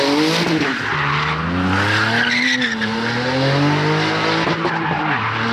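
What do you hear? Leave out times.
Drift cars sliding sideways: engines revving hard, their note swooping up and down again and again as the throttle is worked, over the constant hiss and squeal of spinning rear tyres.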